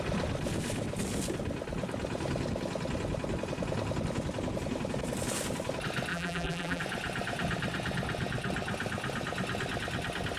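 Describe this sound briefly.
Fishing boat's engine running steadily, with a fast, even knocking beat.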